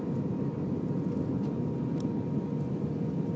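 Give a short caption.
Steady cabin noise inside an Airbus A320 in flight on approach: a constant roar of jet engines and airflow, with a faint steady hum over it.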